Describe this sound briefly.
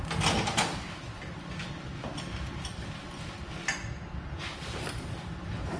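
Scattered knocks, clinks and scrapes of metal exhaust parts being worked into place by hand.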